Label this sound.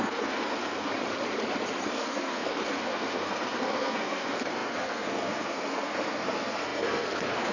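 stream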